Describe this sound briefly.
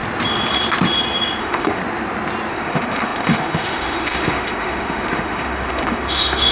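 Packing tape being slit with a screwdriver and pulled off a cardboard carton: short high squeals as the tape pulls away, with a few sharp taps and scrapes of the tool on the cardboard.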